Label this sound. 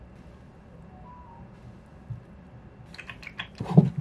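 knife chopping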